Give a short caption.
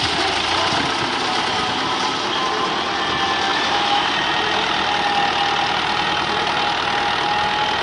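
Fiat 640 tractor's diesel engine running steadily as it works the blade and cultivator through loose soil.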